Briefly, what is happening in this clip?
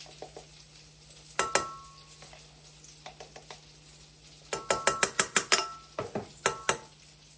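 A metal utensil clinking against a saucepan.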